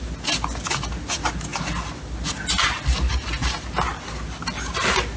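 Cardboard shipping box being creased and folded by hand along a scored seam: scattered light scrapes and rustles of cardboard, with louder scrapes about two and a half seconds in and just before the end.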